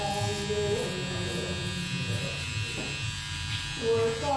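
A steady low electric buzz, with a person's voice in the first second and again near the end.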